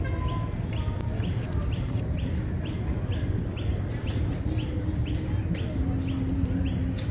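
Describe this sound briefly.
Outdoor ambience.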